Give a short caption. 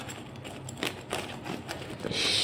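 A knife cutting through the crisp crust of a freshly baked potato and rosemary focaccia: a run of sharp crackles and crunches.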